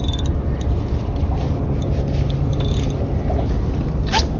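Small spinning reel giving a fast, even run of mechanical clicks at the start, and again briefly about two and a half seconds in, while a fish is on the light micro-jigging rod. Under it runs a steady low rumble.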